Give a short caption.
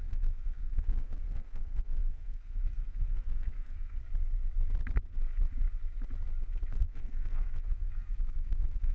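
Mountain bike riding over a rough dirt track, the bike rattling and knocking over bumps, with a steady low rumble of wind buffeting the microphone.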